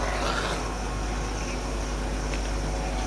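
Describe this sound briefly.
Steady low rumble of an electric multiple-unit train approaching from a distance, under a steady high insect drone.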